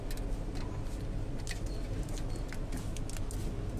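Scattered small clicks and taps of a thin sheet-metal shield being worked loose and lifted off a monitor's main board by hand, over a steady low hum.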